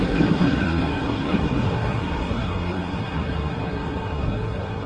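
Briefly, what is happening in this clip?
Electric tram passing along the street.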